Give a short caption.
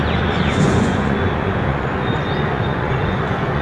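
Steady outdoor background hiss with faint, scattered bird chirps high above it.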